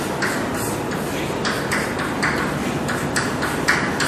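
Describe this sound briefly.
Chalk writing on a blackboard.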